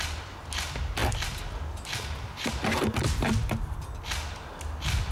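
Irregular sharp clicks and snaps, with a close cluster of them near the middle, over a steady low rumble.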